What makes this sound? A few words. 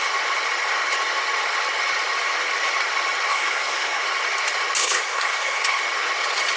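chopsticks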